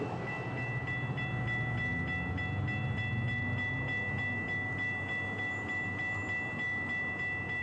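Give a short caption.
Metrolink commuter train's locomotive horn sounding a long blast, a short one and another long one as a multi-note chord over the diesel's steady drone, while the grade-crossing warning bell rings.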